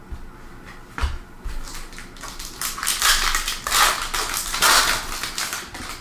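Foil trading-card pack wrapper crinkling and tearing as it is opened by hand, loudest about four and a half seconds in, after a couple of light taps.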